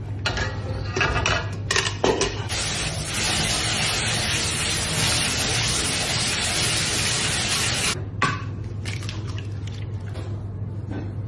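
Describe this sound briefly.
Metal sieve and steel bowl clattering with a few knocks.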